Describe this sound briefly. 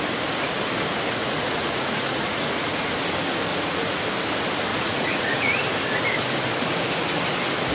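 Steady rush of water tumbling over the small cascades of Erawan Falls.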